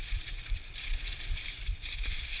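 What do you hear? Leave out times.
Mountain bike riding over a dirt trail covered in dry fallen leaves.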